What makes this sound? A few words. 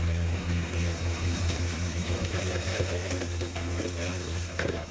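truck engine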